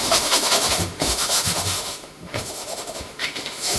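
Charcoal scratching and rubbing on paper on a drawing board in quick, repeated strokes, busier in the first couple of seconds, then fainter and more spaced out.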